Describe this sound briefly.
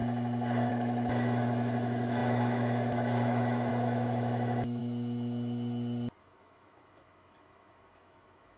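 Mini metal lathe running, its motor and drive giving a steady hum while turning a small metal pin.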